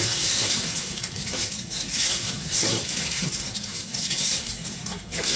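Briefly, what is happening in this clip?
Groceries being unpacked on a kitchen counter: plastic packaging rustling and crinkling, with scattered knocks and clunks as items are picked up and set down.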